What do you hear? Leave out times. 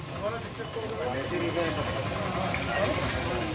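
Indistinct voices of people talking over a steady low rumble.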